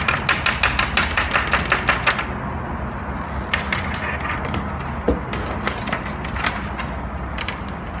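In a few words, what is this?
dash camera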